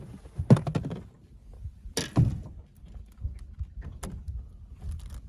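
A few sharp knocks and thuds on a fishing boat as a just-landed crappie and tackle are handled on deck, the loudest about a second in and another cluster soon after, with lighter knocks near the end.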